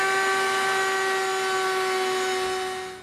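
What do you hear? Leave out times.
Table-mounted router running at speed, a steady high whine over a hiss, as a bearing-guided bit routes the edge of a wooden frame fed around it by hand.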